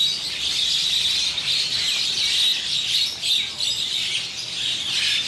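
Many small caged songbirds chirping and squawking at once, a dense, unbroken, high-pitched chatter.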